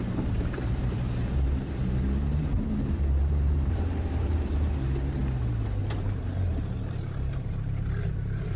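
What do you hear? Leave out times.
Diesel engine of a Sherp all-terrain vehicle running under load.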